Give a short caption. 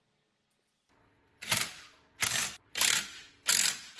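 Hand ratchet wrench clicking in quick, repeated strokes while tightening the motor mount bolts.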